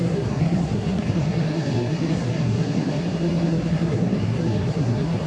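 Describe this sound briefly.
Steady low mechanical drone with a constant hum, unchanging throughout.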